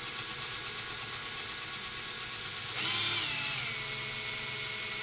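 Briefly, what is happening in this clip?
Cordless drill running steadily while boring a hole through the glass of an empty rum bottle.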